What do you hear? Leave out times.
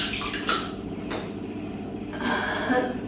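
Thick green bath slime sloshing and dripping as it is scooped up by hand and runs back into the bath, with a few short louder splashes.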